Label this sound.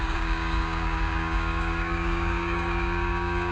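motorcycle engine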